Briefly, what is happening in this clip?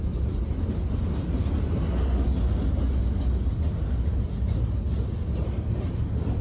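Freight train of double-stack container well cars rolling past close by, the steel wheels rumbling and clacking.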